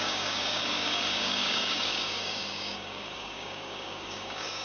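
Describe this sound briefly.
Wood lathe running with a steady hum while a turning tool cuts a small spindle blank.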